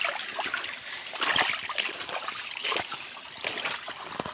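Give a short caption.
Footsteps on stones and dry leaves, irregular sharp steps, over a small stream trickling faintly.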